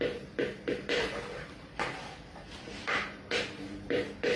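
A utensil scraping and tapping beaten egg whites out of a plastic mixing bowl: a series of quick, irregular scrapes against the bowl, about two to three a second.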